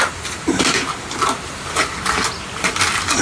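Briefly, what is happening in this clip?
Air-rifle pellet tins handled on a shooting bench: a string of irregular light clicks and knocks as they are picked up, set down and sorted.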